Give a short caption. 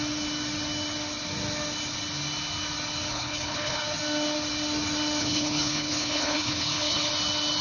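The two electric spindles of a twin-head CNC wood router whine steadily at one pitch while their bits carve into a wood board, with a hiss of cutting over the tone. The spindles are driven at 300 Hz by their inverters.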